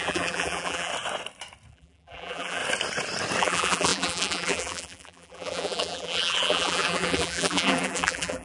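WLtoys 124019 RC buggy tearing across loose gravel: tyres crunching and spraying stones with a dense crackle, over the high whine of its electric motor. The sound drops out briefly about one and a half seconds in and eases off near the end.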